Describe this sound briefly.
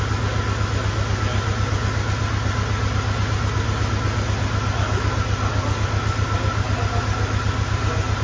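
A 1994 Chevrolet S10 pickup engine idling steadily, with an even low pulsing and a faint, steady high whine over it.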